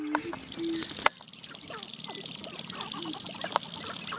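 Male sharp-tailed grouse displaying on a lek: low hooting coos in the first second, over a busy mix of short cackling calls and a fast high rattle. A sharp click comes a little past a second in, and a smaller one near the end.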